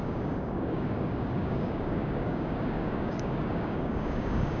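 Steady, even rush of surf breaking on the beach, with a deep low rumble: a rough sea still running high after a storm surge.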